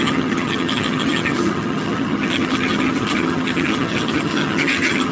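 Fine-nibbed Platinum fountain pen writing cursive on paper: the nib scratches faintly with each stroke, in an irregular run of short strokes.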